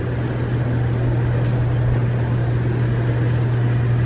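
Steady low mechanical hum under an even hiss, with no distinct events.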